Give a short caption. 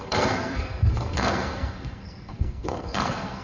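Squash rally on a glass court.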